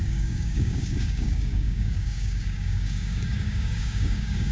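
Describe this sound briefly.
Claas Jaguar 870 self-propelled forage harvester and New Holland tractor running together in the field: a loud, steady, heavy machine drone.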